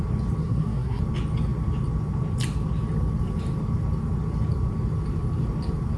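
Eating sounds while chewing sushi: a few soft mouth clicks, one sharper click near the middle, over a steady low hum and a faint steady high tone.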